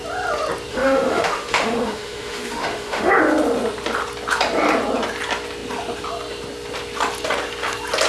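Border Collie puppies whimpering and giving short, high yips as they play, with the loudest yip about three seconds in.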